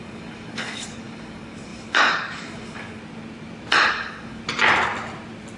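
Kitchen knife knocking down onto a wooden cutting board while trimming garlic cloves: three sharp knocks, the last two less than a second apart.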